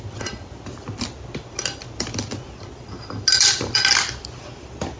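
Trading cards and plastic card holders being handled and gathered into a stack: scattered light clicks and taps, with two louder, brief brushing rustles of cards a little past the middle.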